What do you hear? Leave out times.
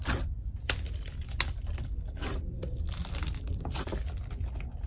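Hands playing with slime.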